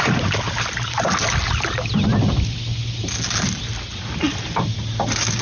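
A hooked fish splashing at the surface as it is reeled to a small boat, with a burst of splashing about three and a half seconds in as it is lifted from the water, then a thump near the end as it lands on the boat's floor.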